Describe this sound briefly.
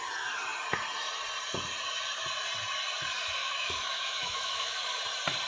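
Handheld heat gun running with a steady blowing hiss as it heat-shrinks window tint film onto curved glass, with a few light knocks.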